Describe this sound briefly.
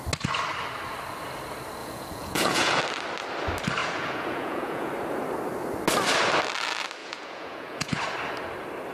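Alter Ego 3-inch finale repeater firework cake going off.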